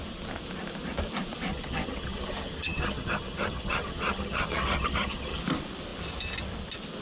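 Bee smoker's bellows squeezed again and again, puffing air out in a quick series of short breathy whooshes, about three a second. A few sharp clicks follow near the end.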